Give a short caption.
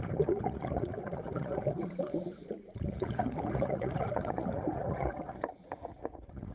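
Scuba regulator breathing heard underwater through a camera housing.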